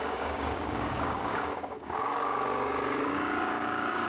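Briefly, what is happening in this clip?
Jigsaw fitted with a fine metal-cutting blade cutting through a thin plastic storage-container lid, running in long steady passes with brief stops.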